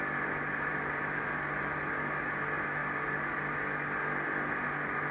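A steady low hum with a hiss above it, unchanging throughout.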